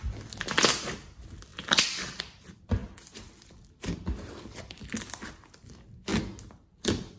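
Thick glossy slime being squeezed and stretched by hand, squishing in short bursts about once a second. The sound stops abruptly near the end.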